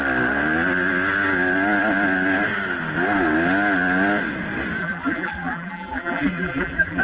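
Motocross bike engine at race pace, heard from an onboard camera: it revs up and drops off again and again through gear changes, and goes quieter and choppier for a couple of seconds about two-thirds through.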